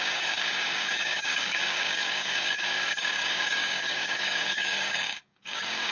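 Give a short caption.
Miniature three-cylinder steam engine with Maudslay reversing gear running fast with a steady whir and hiss.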